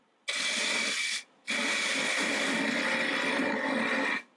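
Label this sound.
wood lathe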